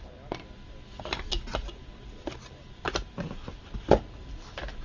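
Cardboard trading-card box being opened and handled: the lid lifted off and the cards inside touched, giving scattered light taps, clicks and scrapes, with one louder knock about four seconds in.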